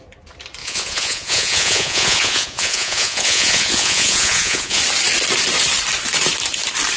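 Plastic cover film on a diamond painting canvas crinkling and crackling under a hand pressing and sliding over it, a busy run of small crackles that starts about half a second in.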